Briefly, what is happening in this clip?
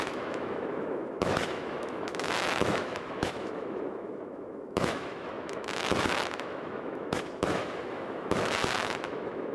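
Big firework cake (multi-shot battery) firing: a steady run of launch thumps and aerial bursts with crackle between them.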